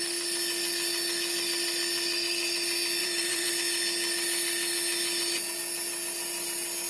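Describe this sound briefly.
Band saw running steadily with its fine-toothed blade cutting a circle in melamine-faced MDF: an even motor hum with a thin high whine.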